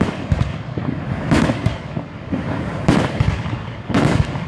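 Aerial fireworks going off: about four sharp bangs roughly a second or so apart, with smaller crackling pops between them.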